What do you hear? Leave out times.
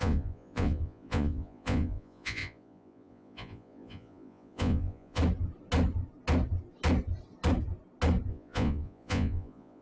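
Hand hammer forging a red-hot 5160 steel knife blank on an anvil.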